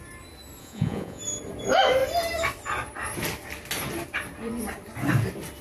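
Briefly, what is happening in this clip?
Rottweiler puppy barking in short separate outbursts.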